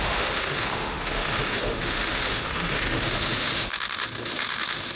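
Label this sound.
fountain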